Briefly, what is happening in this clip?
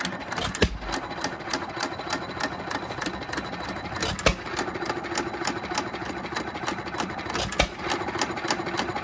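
Economy 2 1/2 HP hit-and-miss engine running unloaded on battery-and-coil ignition.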